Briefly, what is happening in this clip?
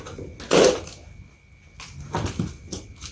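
Cardboard box being handled and opened by hand: irregular taps, knocks and rustling of cardboard.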